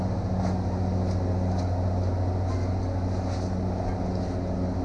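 Steady low machine hum at one constant pitch, with faint scattered clicks and rustles from a person moving about on the floor.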